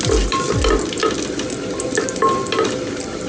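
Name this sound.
stirring pot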